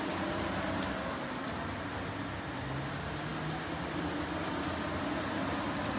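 Heavy diesel engine of a large quarry wheel loader running steadily as the machine drives away from a loaded dump truck, its pitch shifting a little partway through.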